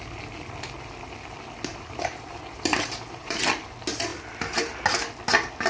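A metal spoon scraping thick ground masala paste out of a stainless-steel bowl into an aluminium cooking pot. It makes a run of irregular clinks and scrapes of metal on metal, starting about three seconds in, over a faint steady background noise.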